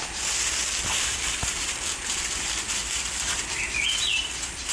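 Water dripping and pattering off a lift net as it is raised out of a stream, with a few small clicks of handling. A bird gives one short rising call about two-thirds of the way in.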